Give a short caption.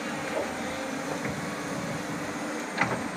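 Backhoe engine running steadily while the bucket digs into wet, packed soil.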